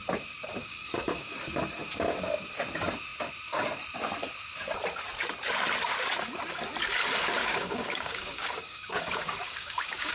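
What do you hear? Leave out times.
Hands washing dishes in a plastic basin of water: splashing and sloshing, with many small knocks and clinks of bowls and utensils.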